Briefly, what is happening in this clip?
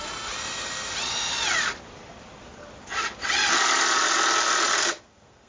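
Cordless drill driving screws into a wooden post. It runs in several bursts.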